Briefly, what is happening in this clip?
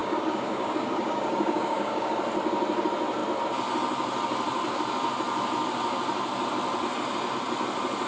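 Vertical milling machine running, its cutter machining into a round metal disc clamped to the table.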